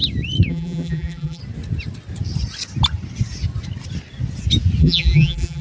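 Grey francolins dust-bathing in loose dry dirt: wings and bodies scuffling and flapping, with soft thuds. Two short, high, swooping bird chirps are heard, one near the start and one about four and a half seconds in.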